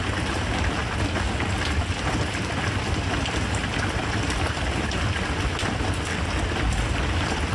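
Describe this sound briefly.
Steady rain falling, with a few louder single drops striking close by.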